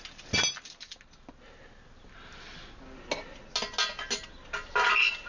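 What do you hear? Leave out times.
Light metallic clinks and taps of steel pieces being handled, some ringing briefly.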